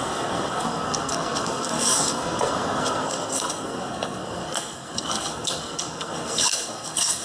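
Adhesive tape being pulled off its roll in a series of short rips, the loudest two near the end, over steady background noise.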